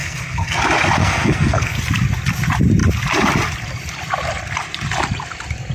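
Water sloshing and splashing in irregular bursts as a seine net is hauled by hand through waist-deep pond water, with fish thrashing inside the net.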